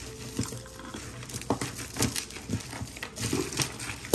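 Hands rummaging among loose jewelry and its packaging: crinkling and rustling with scattered small clicks and taps. A sharp click near the end is the loudest.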